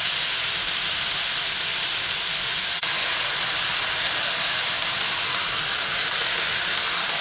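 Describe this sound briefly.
Spatula scraping and tapping a wok over quietly frying garlic.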